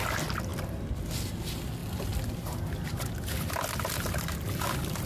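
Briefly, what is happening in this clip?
Dry, gritty, crunchy slabs crumbling and crunching between the hands, with an irregular run of crackles and a few sharper snaps. The crushed grit pours and trickles into a tub of water, splashing and sloshing.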